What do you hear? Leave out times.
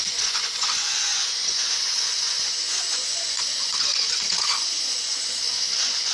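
Balls running through a K'nex ball machine.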